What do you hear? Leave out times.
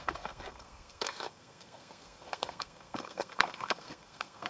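Irregular rustling, crinkling and light taps of hands handling things while preparing food.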